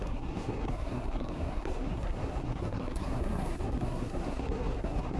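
Yamaha XMAX 300 scooter riding at speed: a steady rush of wind over the camera microphone, mixed with engine and road noise.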